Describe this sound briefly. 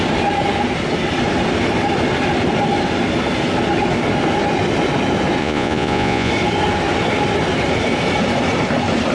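Freight train of high-sided bogie hopper wagons rolling steadily past close by: a continuous rumble and rattle of wheels on rail, with a steady whine running through it.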